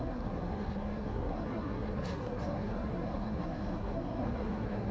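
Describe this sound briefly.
Detroit Diesel 12V71 two-stroke V12 in a loaded 1975 Peterbilt, straight-piped through dual 6-inch stacks, droning at a steady pitch on part throttle after the driver backs off. It is heard from inside a following car's cabin over road noise.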